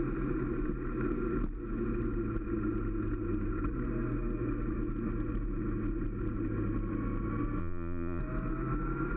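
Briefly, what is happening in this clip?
Motorcycle engine running steadily while riding at road speed, its note shifting a couple of times, with rushing noise over the microphone.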